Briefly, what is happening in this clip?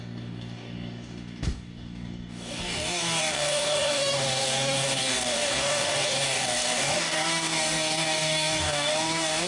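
Chainsaw cutting through a tree trunk, its engine pitch rising and falling as the chain loads and frees in the wood.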